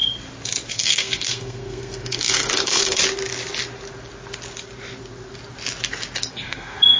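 Hands working small packaging: plastic and paper crinkling and tearing, loudest around two and a half seconds in, with scattered small clicks and two brief high squeaks.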